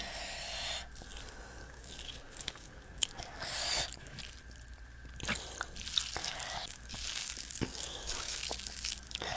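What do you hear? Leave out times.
Close-miked eating of saucy chicken and fried rice: chewing and biting with many small crunches and wet mouth clicks, alongside fingers squishing through the food.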